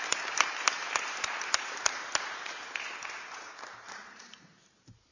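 Audience applauding, with a few sharp claps close by standing out. The applause dies away about four seconds in.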